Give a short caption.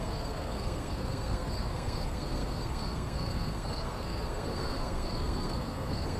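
Shallow river flowing over riffles, a steady rushing hiss, with a cricket chirping in a fast, even rhythm over it.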